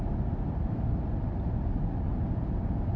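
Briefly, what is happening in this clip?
Outdoor air-conditioner condenser unit running: a steady low hum and rush of air from its fan, with no change in level or pitch.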